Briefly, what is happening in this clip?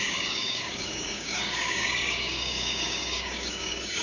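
Steel blade of a pair of hand hedge shears being ground against a spinning sharpening wheel to put an edge on it: a loud, steady hiss of metal on abrasive that swells and eases as the blade is drawn along the wheel several times.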